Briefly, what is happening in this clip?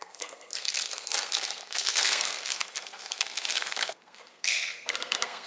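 Plastic packaging crinkling and rustling as it is handled.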